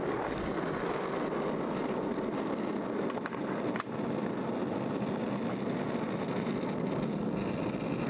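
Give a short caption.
Skateboard wheels rolling over asphalt, a continuous rough noise, with a few sharp clacks of the board popping and landing during tricks.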